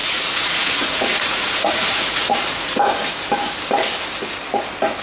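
Browned onions being scraped out of a hot frying pan into a bowl: a utensil knocks and scrapes against the pan in a run of short clicks, about every half second, over a sizzle of hot oil that fades away.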